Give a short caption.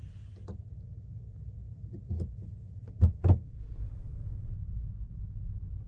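Steady low hum inside a plastic sleeping capsule. Over it come scattered light clicks and a knock.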